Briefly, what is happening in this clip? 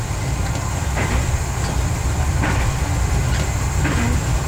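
Y1 railcar, rebuilt with Volvo bus engines, running along the track with a steady low rumble.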